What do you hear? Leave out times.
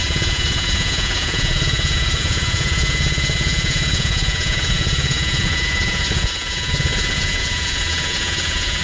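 MH-60 Jayhawk helicopter in flight heard from inside the cabin with the side door open: steady noise of the rotors and twin turboshaft engines, a constant high whine over a low throb.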